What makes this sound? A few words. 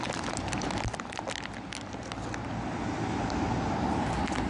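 road traffic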